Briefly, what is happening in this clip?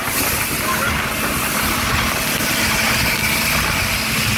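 Engine of a rigid inflatable boat running with a steady hum, under a low rumble of wind buffeting the microphone and water rushing past the hull.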